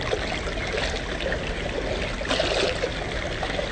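Small waves lapping and splashing against shoreline rocks, a little louder about two and a half seconds in.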